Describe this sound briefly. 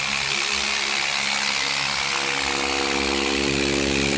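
Tractor's diesel engine idling steadily close by, holding one even pitch, with a steady hiss of noise over it.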